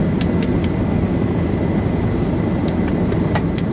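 Helicopter cabin noise: the steady, heavy drone of rotor and turbine. About seven faint sharp cracks sound over it, in two clusters, the clearest about three and a half seconds in.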